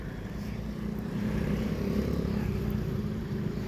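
Street traffic: a motor vehicle's engine running close by, a steady low drone whose pitch rises a little around the middle.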